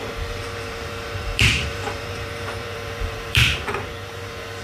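Two sharp snaps about two seconds apart: 3D-printed crankshaft parts being popped off a textured PEI print bed.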